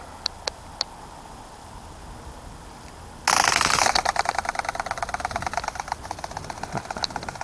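A few light clicks, then a sudden fast clattering rattle from a rubber-band-powered plastic flapping-wing ornithopter (a toy flying dinosaur) as it is let go. It is loudest at the start and fades over the next few seconds as the wound rubber band runs down, with one more click near the end.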